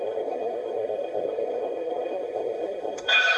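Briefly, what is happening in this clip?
MTH Rail King O-gauge E-8 model diesel locomotives running on their track with a steady rumble from the onboard sound system.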